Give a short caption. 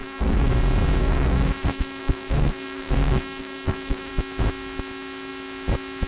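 Steady electrical hum with a ladder of overtones, broken all through by frequent short crackles and patches of low rumble that come and go.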